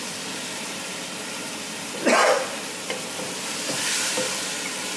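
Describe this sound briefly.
Lamb and its juice sizzling in a hot pot of onion-tomato masala while being stirred with a wooden spoon, a steady hiss that swells now and then.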